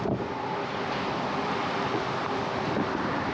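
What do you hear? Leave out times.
Wind rushing over the microphone of a moving Aventon Adventure e-bike, with tyre noise and a faint steady whine that fits its rear hub motor.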